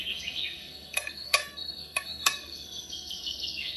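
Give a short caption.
Birdsong.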